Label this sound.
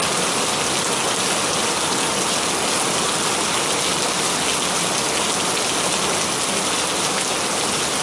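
water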